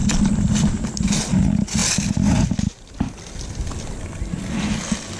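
A hiker's footsteps on dry grass and leaf litter with trekking poles, over a low rumble. The walking stops about three seconds in, leaving quieter rustling and a few light clicks.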